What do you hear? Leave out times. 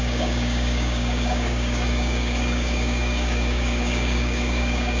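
Steady low electrical hum of aquarium pumps and filters, with a constant wash of running water.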